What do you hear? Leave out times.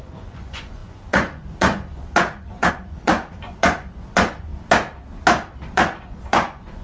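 Mallet blows on a joined wooden frame.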